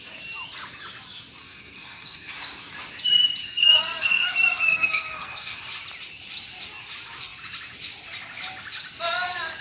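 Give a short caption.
A cuckoo known locally as the sirit uncuing or kedasih calling.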